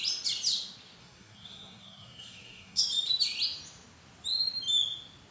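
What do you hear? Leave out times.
Oriental magpie-robin singing.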